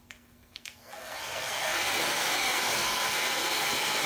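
Handheld blow dryer, switched on after a couple of faint clicks, its fan spinning up over about a second and then running steadily, blowing on freshly applied chalk paste to dry it.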